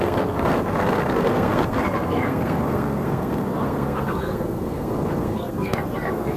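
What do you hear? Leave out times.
Steady wind rumble buffeting the microphone, with faint, distant voices of players and spectators calling out across the field.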